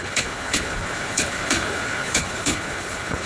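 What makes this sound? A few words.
socket tool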